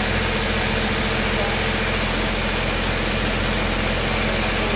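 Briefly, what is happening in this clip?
A steady engine drone, like an engine-driven welding machine running, with the hiss and crackle of a stick-welding arc on a steel pipe joint over it.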